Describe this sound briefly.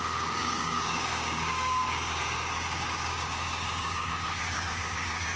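HMT tractor's diesel engine running under load, hauling a heavily loaded sugarcane trailer.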